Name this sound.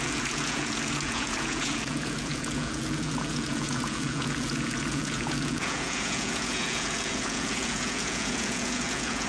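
frying oil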